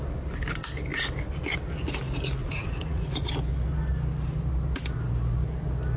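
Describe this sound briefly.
Irregular light clicks and taps, a few sharper ones, over a low steady background hum.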